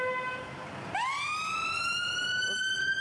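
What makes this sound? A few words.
siren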